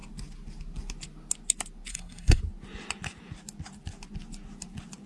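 Insulated screwdriver undoing the cord-grip screws of a plastic UK plug top: faint, scattered small clicks, with one louder knock about halfway through.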